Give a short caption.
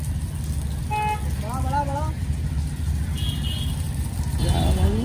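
Steady low rumble of two-wheeler and road traffic on a waterlogged street.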